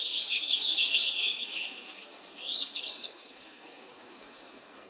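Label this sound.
bird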